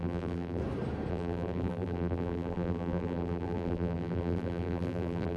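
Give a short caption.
Freight train cars rolling past over a grade crossing: a steady noise of steel wheels running on the rails, with no change in level throughout.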